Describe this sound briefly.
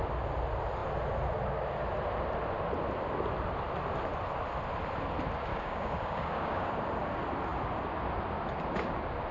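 Mountain bike riding down a rough trail: a steady rumble and rattle of tyres and bike over the ground.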